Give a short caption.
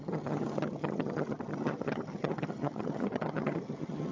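Wind buffeting the microphone on a moving small motorbike, with the engine running underneath. The gusts come irregularly.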